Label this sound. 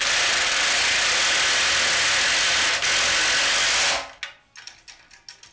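impact driver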